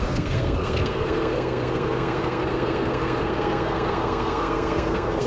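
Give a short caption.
A small engine running steadily.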